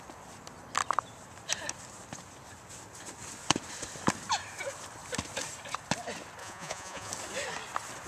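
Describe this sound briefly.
Foam-padded sparring swords striking a shield and each other: irregular sharp whacks scattered throughout.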